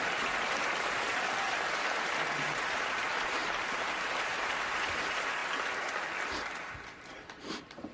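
Large audience applauding steadily, the clapping dying away about seven seconds in.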